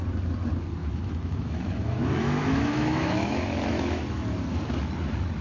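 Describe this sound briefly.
Drag car's Ford 427 V8 through open headers, revving and accelerating hard down the strip, its pitch sweeping upward several times.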